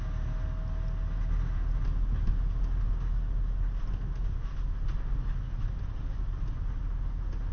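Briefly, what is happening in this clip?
Scania DC9 five-cylinder diesel of a Scania CN280UB city bus, heard from inside the passenger cabin while driving.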